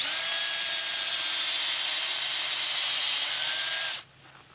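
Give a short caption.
Electric hand drill boring holes into a log with a half-inch bit: three runs of high motor whine, the last two starting with a quick spin-up. The pitch sags slightly as the bit cuts.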